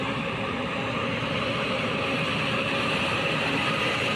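Heavy diesel engines of an excavator and dump trucks running steadily, a dense mechanical rumble with a few steady tones over it.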